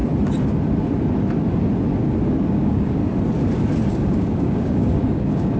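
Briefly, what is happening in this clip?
Steady cabin noise inside an Airbus A320 airliner descending on approach: the jet engines and the airflow over the fuselage make a low, even rush.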